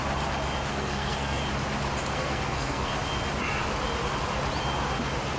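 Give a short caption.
A groundbait riddle being shaken by hand over a bowl, the damp feeder mix rustling and pattering through the mesh as it is sieved to break up lumps after wetting.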